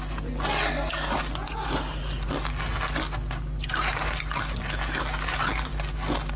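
Crushed ice coated in matcha powder being bitten and chewed close to the mouth: a fast, uneven run of sharp, icy crunches.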